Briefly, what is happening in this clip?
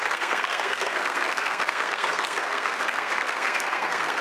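Audience applauding.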